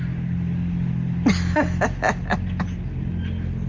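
A steady low hum, with a quick run of about six short, sharp sounds between about one and a half and three seconds in, the second of them the loudest.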